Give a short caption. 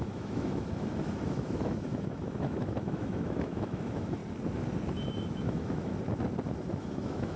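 Wind buffeting the phone's microphone on a moving Hero Xtreme 160R motorcycle, over the bike's running single-cylinder engine and road noise.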